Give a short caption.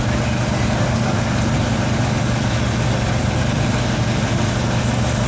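Forklift engine idling steadily.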